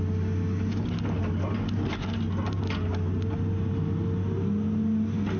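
Cat 330 excavator's diesel engine running steadily, heard from inside the cab, with a hydraulic whine whose pitch shifts as the arm and bucket move. A scatter of knocks and rattles comes in the middle.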